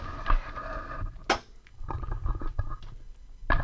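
Handling noise from a camera being picked up and moved by hand: a low rumble with scattered bumps, clicks and rubbing, the loudest knocks about half a second in and near the end.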